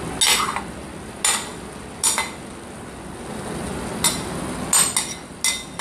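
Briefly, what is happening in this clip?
A utensil knocks and clinks against a bowl and a nonstick pan as pieces of fried pork are scraped onto broccoli.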